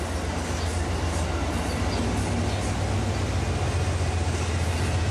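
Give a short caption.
Amtrak passenger train passing close at speed.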